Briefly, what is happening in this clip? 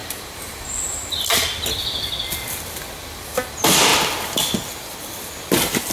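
Gränsfors Bruks felling axe chopping into a log.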